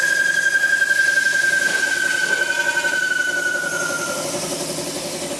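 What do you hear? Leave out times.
Automatic pipe-nipple cutting machine at work.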